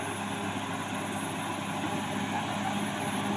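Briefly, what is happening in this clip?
Caterpillar D6R XL crawler dozer's diesel engine running steadily under load while pushing soil, with a thin high whine above the engine note.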